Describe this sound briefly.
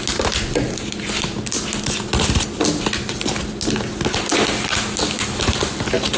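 A deck of tarot cards being handled and shuffled: irregular soft clicks and flicks of the cards throughout.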